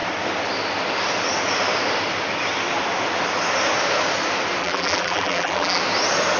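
Electric 1/8-scale RC buggies, Tekno EB48s among them, running laps on a dirt track. Their motors make high whines that rise and fall as they speed up and slow down, over a steady din of the cars echoing in the hall.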